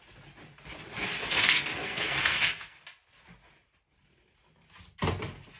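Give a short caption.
Cardboard box being handled and scraped while black plastic Playmobil track sections are unpacked.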